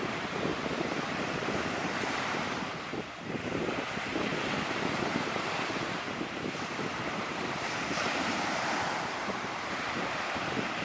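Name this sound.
surf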